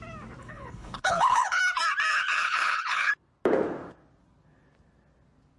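Domestic cat meowing in a run of bending, talk-like calls, loudest from about a second in, until they cut off suddenly. Just after, a brief rustling burst, then only faint room noise.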